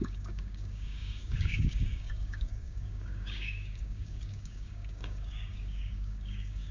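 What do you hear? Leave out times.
Club soda fizzing and bubbling in a cup as a small upturned glass of crushed green chilli, ginger and salt sets it foaming (fuljar soda), with a few faint knocks.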